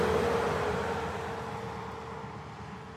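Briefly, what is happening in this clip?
Semi-trailer trucks driving past on a motorway one after another: engine and tyre noise swells up and fades away with each pass.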